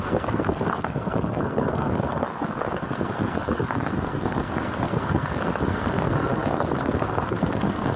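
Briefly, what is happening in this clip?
Wind buffeting the microphone at an open car window, over the steady rumble of a Maruti Suzuki Alto and its tyres on a dirt track. A continuous low rushing that rises and dips a little but never stops.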